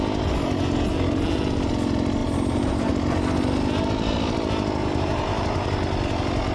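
Off-road motorcycle engine running steadily with a rough, rapid buzz under way.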